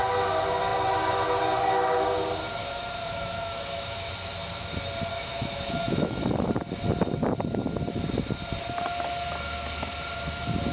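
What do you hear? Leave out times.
A distant Federal Signal 2001 outdoor warning siren sounds a steady tone.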